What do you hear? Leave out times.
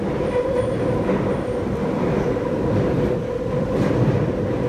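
London Underground Central Line 1992-stock train running in a deep-level tube tunnel, heard from inside the carriage: a dense rumble of wheels and tunnel noise.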